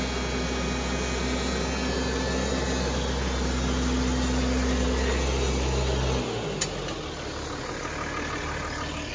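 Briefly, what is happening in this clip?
New Holland T7050 tractor's six-cylinder diesel engine idling with a steady low hum.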